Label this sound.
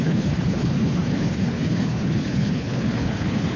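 surf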